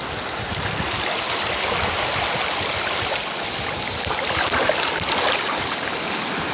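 Small sea waves washing over rocks at the water's edge, a steady rushing. Three light clicks come about three and a half to five seconds in.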